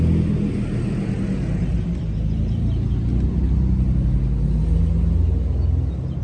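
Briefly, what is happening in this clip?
Self-balancing hoverboard rolling over rough concrete.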